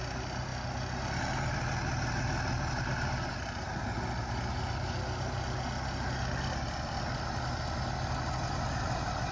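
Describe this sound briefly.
Heavy truck engine running steadily.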